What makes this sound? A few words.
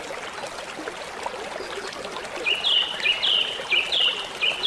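stream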